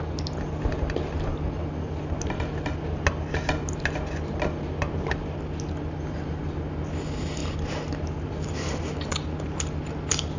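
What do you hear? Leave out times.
Close-miked eating sounds: chewing and biting into fried pakoras and khichdi eaten by hand, with many short wet mouth clicks. Now and then there is a light clink of fingers or food on the plate, all over a steady low hum.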